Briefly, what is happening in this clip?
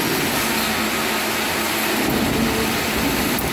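Sawmill breakdown machine and its chain-driven log conveyor running with a steady mechanical noise as a log is carried along.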